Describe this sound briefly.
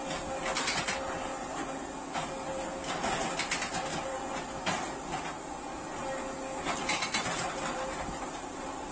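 Compact demolition machine's hydraulic tool working the rock face of a tunnel: a rapid, uneven run of hard impacts over steady machine noise.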